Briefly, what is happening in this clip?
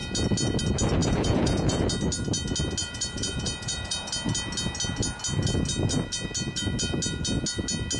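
Griswold mechanical level-crossing bells ringing continuously with fast, even hammer strikes on steady bell tones. The crossing has been activated for an approaching train.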